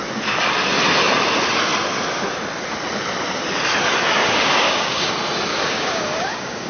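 Small ocean waves breaking and washing up over a sandy beach, the surf swelling about half a second in and again a few seconds later.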